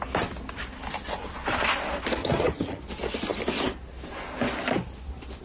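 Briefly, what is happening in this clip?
Close desk-handling sounds while studying: paper and crinkly plastic packaging rustling, broken by several sharp taps and knocks of things handled on the desk.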